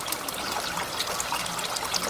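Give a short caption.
Water trickling steadily into a koi pond, with a few short sharp sounds over it.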